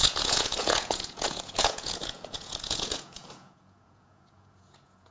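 Foil wrapper of a 2022-23 Contenders basketball trading-card pack being torn open and crinkled in the hands, a dense crackling rustle that stops about two-thirds of the way in.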